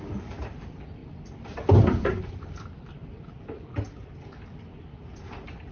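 Knocking and handling noise while a goat is held on a wooden stand and dosed by oral syringe: one loud thump about two seconds in, a lighter knock a couple of seconds later, and faint rustling and small clicks between them.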